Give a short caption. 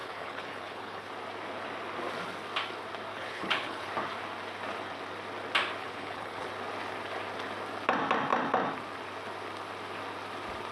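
Courgette curry bubbling and sizzling in a non-stick pan over a high gas flame, the vegetables' released water cooking off. A spatula stirring it knocks against the pan a few times.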